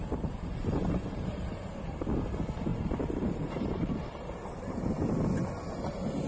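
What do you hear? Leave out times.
Wind buffeting the microphone: a rough rushing noise that swells and eases in gusts.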